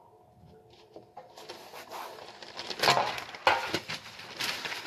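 Greaseproof baking paper crinkling as it is handled and laid on a baking tray, with two louder sharp crackles a little past the middle.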